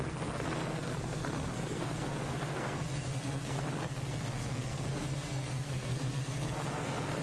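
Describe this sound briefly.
Tarot 680 multirotor's motors and propellers humming steadily in flight, with a wash of wind noise on the microphone.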